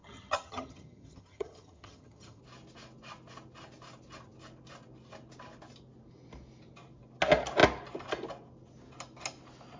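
Small clicks and rubbing of a wrench working a metal line fitting on an air compressor as it is loosened, with a louder cluster of knocks about two-thirds of the way through.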